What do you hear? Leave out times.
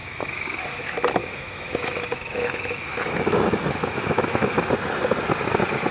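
Dominator 'Molten Madness' 200-gram fountain firework burning.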